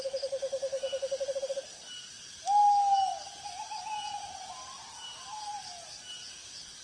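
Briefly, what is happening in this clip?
Owl calling: a long trilled call held at two pitches.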